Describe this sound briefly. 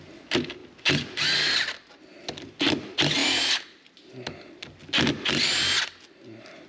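Cordless power driver backing out the cylinder-head bolts of a York AC compressor.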